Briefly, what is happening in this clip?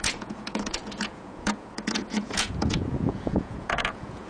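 Irregular clicks and knocks of a sewing machine carrying case being handled: its lid and metal latches clacking as it is closed and fastened.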